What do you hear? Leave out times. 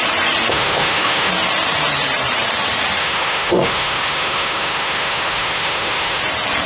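Spiced masala sizzling steadily in oil in an aluminium kadai.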